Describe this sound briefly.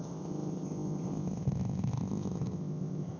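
City street traffic: the steady rumble of passing cars and motorcycles.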